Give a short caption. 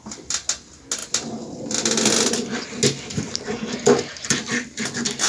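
Small die-cast Hot Wheels toy cars handled and rolled along a wooden desk: sharp clicks and taps of metal and plastic on wood, with several stretches of rolling rattle from the little plastic wheels.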